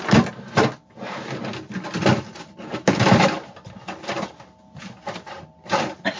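Metal food tins clunking and rattling together in a plastic basket as it is handled and set down into a bilge locker, with irregular knocks and scrapes.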